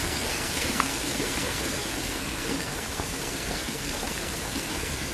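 Steady, even rushing noise like running water, which cuts off suddenly at the end.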